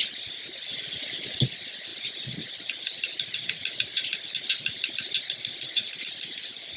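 Pencil tip scratching in quick short strokes on a plastic scale model: a run of faint small ticks, about six a second, for a few seconds. A single soft knock, a tool put down on the cutting mat, comes about one and a half seconds in.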